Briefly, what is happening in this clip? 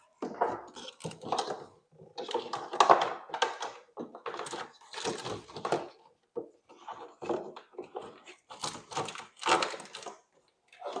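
Wire harness and plug connectors being handled and pulled through a golf cart's molded plastic body: irregular rustling, scraping and clicking.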